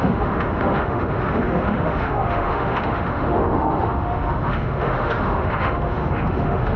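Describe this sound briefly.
Sea water splashing and sloshing close around a surfboard as a surfer paddles, arms stroking through the water in a steady run of splashes.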